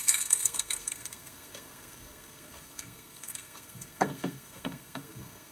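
Light metallic clicking and rattling as a Noctua tower heatsink is handled and set down onto the processor: a cluster of bright clicks in the first second, then a few softer knocks about four seconds in.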